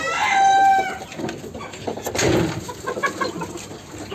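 A chicken's single drawn-out call, about a second long, followed about two seconds in by a sharp knock.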